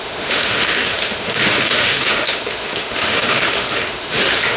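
Small plastic containers and lip gloss tubes being handled and shuffled: irregular clicks and rustles that come in several short bursts.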